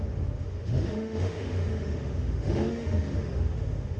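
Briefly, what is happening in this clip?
2005 Ford Mustang GT's 4.6-litre V8 running through Legato axle-back mufflers with stock headers and catted mid-pipe: it idles.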